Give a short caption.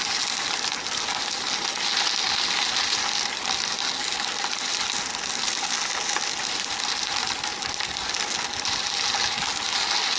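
Bicycle tyres rolling over a crushed-gravel trail: a steady, fine crackling hiss.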